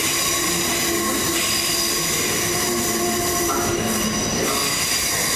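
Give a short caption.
Electric multiple-unit train running through on steel rails, its wheels squealing with several high steady tones over the rumble.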